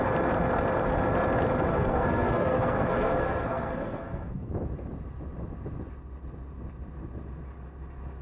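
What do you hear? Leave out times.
Farm machinery at work: engines running with the rough, heavy rush of seed potatoes tumbling out of a tipped wooden box into a potato planter's hopper.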